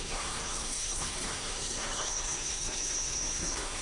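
Pork potstickers sizzling as they are set into hot oil in a frying pan, with a few light taps. A thin, high, steady whistle runs over the sizzle from about half a second in until near the end.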